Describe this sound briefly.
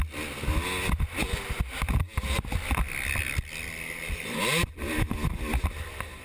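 Motocross bike engine revving up and falling back again and again, heard muffled and distorted through a loosely attached helmet camera, with constant knocking and rattling and heavy wind rumble over it.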